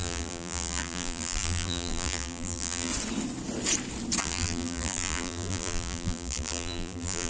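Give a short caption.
Footsteps walking through grass. A few low rumbles of wind on the microphone come and go.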